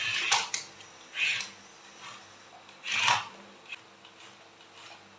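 Huina remote-control toy excavator's small electric motors and plastic gears whirring and grinding in short bursts as it crawls up a wooden plank, the loudest burst about three seconds in.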